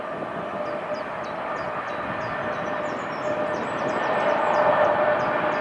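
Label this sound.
freight train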